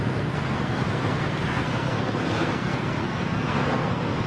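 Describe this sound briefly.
Wind buffeting the microphone over a steady low drone of boat engines.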